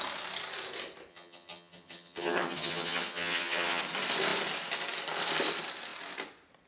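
A long chain of dominoes toppling on a hardwood floor: a fast rattling clatter, thinning to scattered clicks about one and a half seconds in, then a second dense run of clatter for about four seconds that stops sharply near the end.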